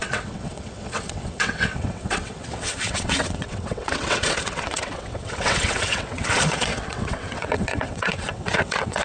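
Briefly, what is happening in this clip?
Scattered small clicks and snaps.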